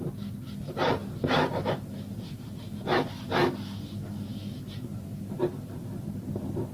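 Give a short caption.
Pen scratching on paper in quick short strokes.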